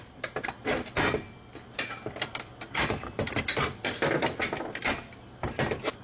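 Screwdriver prying a cartridge fuse out of the spring clips of a fusible disconnect: irregular metal clicks and scrapes.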